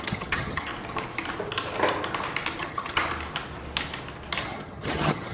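Hex key turning the bolt inside an e-bike's handlebar stem clamp, tightening the stem down onto the headset: a run of small, irregular metallic clicks and taps as the key is worked and the bar is handled.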